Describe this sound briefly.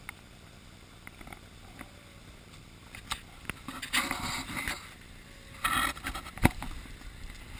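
Steady rush of wind and water aboard a carbon racing catamaran under sail.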